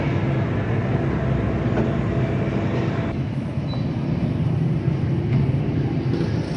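Steady low mechanical rumble with a hum under it. About three and a half seconds in the sound shifts and the higher hiss drops away.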